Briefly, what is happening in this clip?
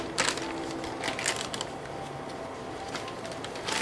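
Thin plastic shopping bag crinkling and rustling as a hand rummages inside it for a comic book, in several short bursts.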